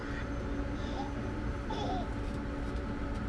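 Steady cabin noise of a Taipei MRT Circular Line medium-capacity metro train: a constant low rumble with a steady hum, heard inside the car. A couple of faint voices briefly sound over it.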